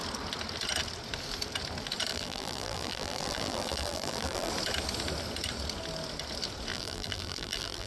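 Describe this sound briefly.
An Oslo Bysykkel city bike being ridden over city streets.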